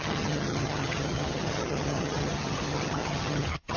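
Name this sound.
sea waves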